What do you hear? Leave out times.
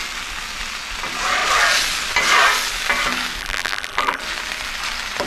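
Metal spatula scraping across the steel top of a Blackstone griddle in repeated, irregular strokes, pushing rendered grease away from browning ground beef. Under the strokes the beef sizzles steadily.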